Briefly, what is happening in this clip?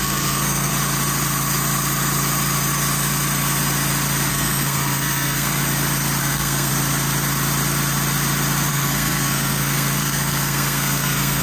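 Wood-Mizer portable band sawmill running steadily as its band blade cuts a slab off a large pine log.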